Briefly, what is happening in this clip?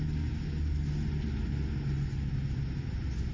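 A loud, steady low rumble with a hum that wavers slightly in pitch.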